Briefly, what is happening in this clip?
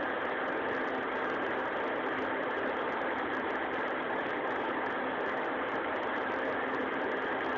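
Fortschritt E 514 combine harvester running steadily while it harvests oats: its diesel engine and threshing machinery make a loud, constant drone with a steady hum.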